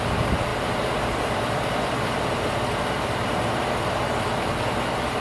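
Ford F-150 pickup idling steadily with an even low hum.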